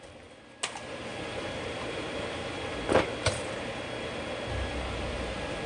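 Steady, even mechanical hum of shop background starting about half a second in, with two sharp knocks close together about three seconds later and a brief low thump after them.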